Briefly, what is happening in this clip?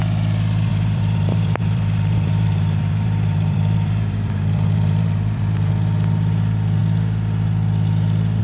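John Deere 5036D tractor's three-cylinder diesel engine running at a steady speed under load, pulling a fully loaded trolley: a continuous low drone with a slight regular pulse.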